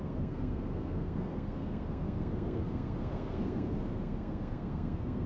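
Steady wind buffeting the microphone, a continuous noise strongest in the low end.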